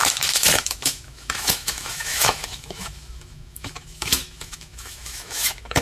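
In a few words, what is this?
booster pack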